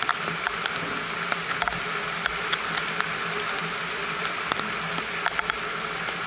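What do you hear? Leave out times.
Steady rain: a dense patter of drops on the greenhouse covering and the potted plants over a constant hiss, with a faint steady tone running underneath.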